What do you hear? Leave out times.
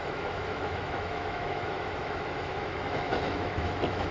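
Kintetsu 1010 series electric train running, its motor whine rising slowly and steadily in pitch as it gathers speed, over a steady wheel-on-rail rumble.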